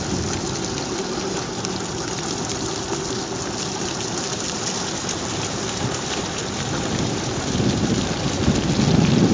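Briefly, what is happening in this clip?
Steady hiss of rushing water.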